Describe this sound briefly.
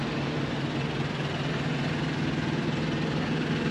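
A semi truck's auxiliary power unit (APU), a small diesel generator set, running steadily and a little loud, with a constant engine drone that does not change speed.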